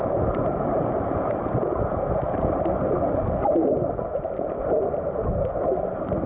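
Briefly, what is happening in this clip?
Muffled underwater noise picked up by a camera held below the surface: a steady rumble and gurgle of moving water, with faint scattered clicks.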